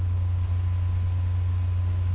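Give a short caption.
Steady low hum with a thin, faint steady high tone above it, unbroken and unchanging.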